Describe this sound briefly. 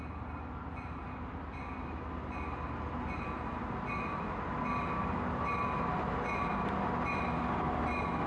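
Tri-Rail EMD GP49 diesel-electric locomotive running as it rolls into the station.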